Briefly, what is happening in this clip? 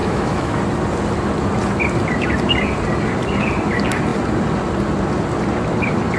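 Steady outdoor background noise with scattered short bird chirps.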